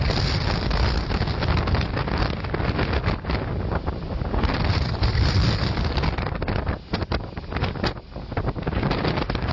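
Strong gusty typhoon wind buffeting the microphone over the rush of large waves breaking near shore, with the wind easing briefly twice near the end.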